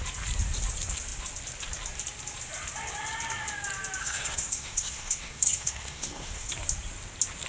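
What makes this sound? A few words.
rooster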